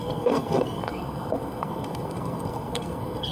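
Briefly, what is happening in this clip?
Rainbow lorikeets pecking at seed on a wooden feeder tray: irregular beak taps and clicks on the wood and seeds, a few louder knocks among them.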